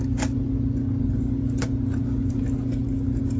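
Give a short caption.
A few faint clicks of a small precision screwdriver working a screw into a model railroad car's plastic coupler mount.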